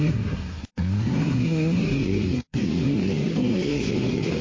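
Lifted pickup truck's engine revving hard as it churns through a mud pit, its pitch climbing and falling with the throttle. The sound cuts out to silence briefly three times.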